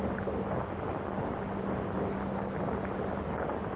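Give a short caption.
Steady hiss and low hum of an old sound-on-film newsreel recording, with a few faint clicks.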